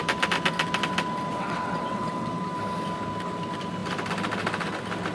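Two runs of rapid mechanical clicking, about ten clicks a second, over a steady low hum of ship machinery on the bridge. A thin steady high tone fades out about two seconds in.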